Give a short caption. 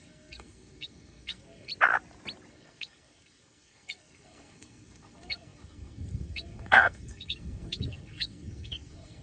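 Baby chicks peeping over and over in short high chirps while the mother hen clucks.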